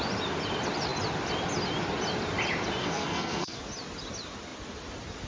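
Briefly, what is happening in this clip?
Steady rush of falling water from a mountain waterfall.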